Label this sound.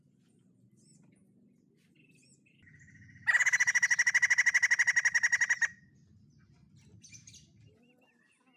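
laughingthrush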